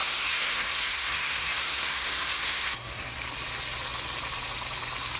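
Puris deep-frying in hot oil, a faint steady sizzle. About two and a half seconds in, the sizzle drops a little and a low hum comes in.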